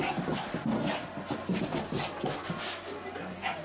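Small dog playing with a sock: a string of short, irregular dog noises mixed with quick scuffles and clicks.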